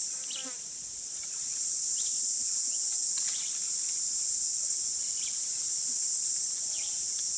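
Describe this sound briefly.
Insect chorus.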